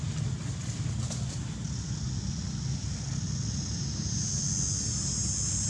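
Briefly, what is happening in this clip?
Steady high-pitched drone of insects over a low rumble.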